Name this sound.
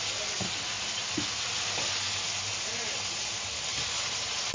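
frying food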